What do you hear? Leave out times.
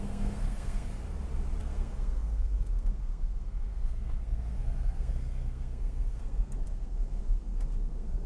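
Car engine and tyre rumble heard from inside the cabin while driving a winding hill road, with a strong low rumble throughout. The engine note rises and falls a few times as the car climbs and changes speed.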